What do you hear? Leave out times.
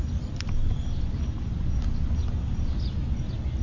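Outdoor ambience: small birds chirping over a steady low rumble.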